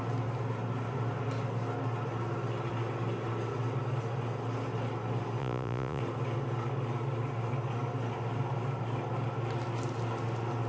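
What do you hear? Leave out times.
Electric meat grinder's motor running steadily with a low, even hum while frozen ice cream is fed through the auger, with a few faint clicks.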